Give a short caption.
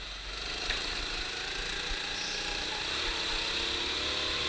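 Go-kart engine running under throttle, its pitch climbing as the kart accelerates out of a corner along a straight. Heavy low rumble of wind and vibration on the onboard microphone, with a few sharp knocks.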